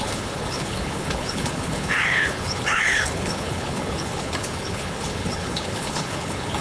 Crow-in-distance
Rainy day, a lonely crow sits on a tree and caws. Several calls at a distance. Almost inaudible traffic. Recorded in a Swiss village, 1000 meters above sea level.
field-recording, Singlecrow, lightrain, bird, nature